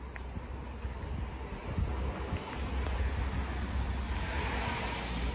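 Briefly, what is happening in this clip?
Outdoor urban street sound: road traffic over a steady low rumble.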